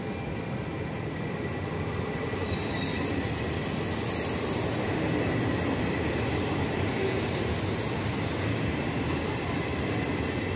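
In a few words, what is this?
passenger train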